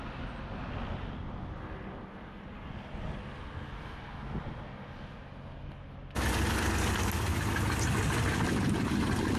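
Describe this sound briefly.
Steady outdoor car-lot noise with a low vehicle rumble.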